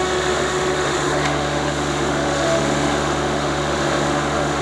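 John Deere 1025R compact tractor's three-cylinder diesel engine running at a steady, unchanging pitch.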